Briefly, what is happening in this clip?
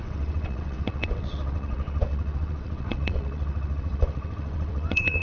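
Vehicle driving, heard from inside: a steady low engine and road rumble with scattered knocks and rattles.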